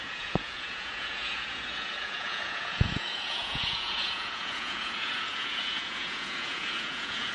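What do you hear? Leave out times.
Sound-fitted DCC model of Class 52 diesel-hydraulic D1067 hauling tank wagons: a steady running sound from the locomotive's sound decoder and the rolling train, with a few sharp clicks as the wagon wheels cross rail joints and points.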